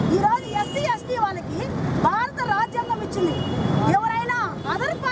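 Speech: a woman speaking Telugu continuously into reporters' microphones, over a low rumble of street noise.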